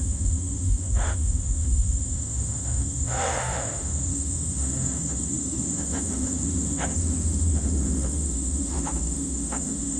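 Tense film soundtrack: a steady, deep low rumble with a few soft clicks and a short rustling hiss about three and a half seconds in.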